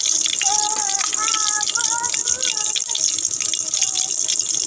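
Hot oil sizzling and crackling in a metal wok as shallots, tomato and chili pieces fry, a steady spitting hiss dotted with small pops.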